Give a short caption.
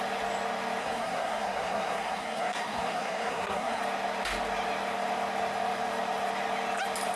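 A steady hum runs under a handful of sharp knocks and taps as a PVC pipe is handled and turned over a gas stove burner.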